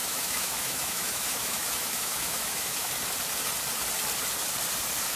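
Small waterfall pouring into a koi pond, a steady rush and splash of falling water.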